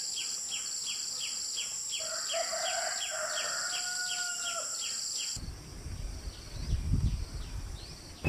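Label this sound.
rooster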